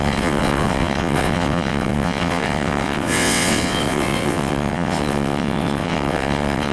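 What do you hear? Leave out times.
GO Transit bilevel passenger train rolling slowly through the station tracks: a steady wheel-and-rail rumble with clacks over rail joints and switches and brief high wheel squeals.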